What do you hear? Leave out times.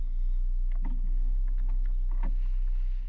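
Dive boat's engine running with a loud, steady low rumble.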